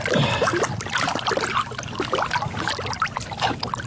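Lake water splashing and trickling in small, irregular splashes around a hand holding a largemouth bass at the surface, as the fish is kept in the water before release.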